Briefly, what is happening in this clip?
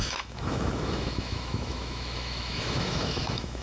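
A long, steady breath blown into the mouthpiece of a CMI Intoxilyzer S-D2 handheld breath tester.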